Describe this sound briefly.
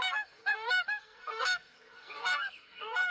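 Geese honking rapidly and without pause, many calls overlapping as from a flock.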